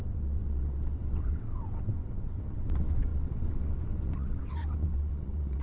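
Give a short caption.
Inside the cab of a truck driving slowly over a snowy dirt road: a steady low engine and tyre rumble, with a few light clicks. A short falling squeak.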